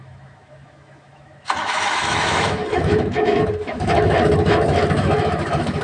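A Multicab's small petrol engine, cranked by a starter motor just repaired with an improvised bushing, fires suddenly about a second in and keeps running fast and loud: the starter now works.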